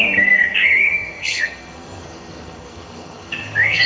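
A songbird singing a phrase of quick, slurred whistled notes for about the first second and a half, then a pause, then a second phrase starting near the end.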